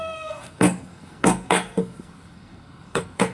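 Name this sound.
mallet and chisel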